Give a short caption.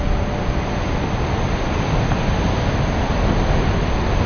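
Surf breaking on a rocky shore: a steady rush of waves, with wind buffeting the microphone.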